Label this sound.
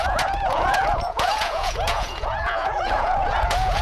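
monkey calls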